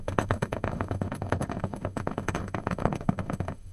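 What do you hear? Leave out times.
Kinetic sand crunching and crackling as it is pressed down into a glass with a bamboo muddler.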